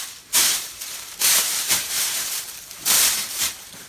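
Clothes being handled and moved about: three short, sharp rustles, the loudest about three seconds in.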